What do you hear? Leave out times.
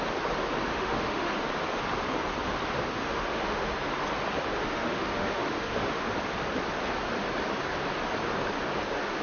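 River water rushing steadily, an even unbroken noise.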